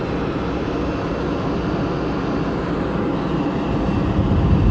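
Airliner engine noise, a steady rush with a low rumble that builds near the end.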